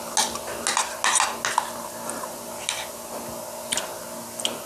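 Spoon clinking against a bowl as soup is scooped out: a quick run of light clicks in the first two seconds, then a few scattered ones.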